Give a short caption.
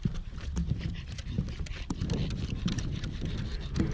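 Footsteps on a wooden boardwalk: many uneven, hollow knocks of shoes striking the planks, with low thuds underneath.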